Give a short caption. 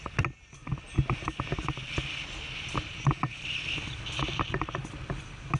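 Off-road 4x4 driving over a sandy, rutted desert trail, picked up by a camera mounted on the hood: a steady low rumble of engine and tyres with frequent irregular knocks and rattles as the vehicle bounces over the ruts.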